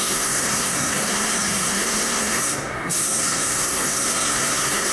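Gravity-feed spray gun spraying primer onto a plastic bumper: a steady hiss of atomising air that cuts out briefly about three seconds in, then starts again.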